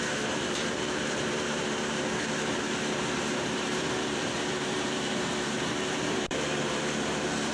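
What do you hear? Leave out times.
Belt-driven Chinese atta chakki flour mill running steadily with a high whirring hum, driven by flat belt and line shaft from an old diesel engine that is heard in the mix.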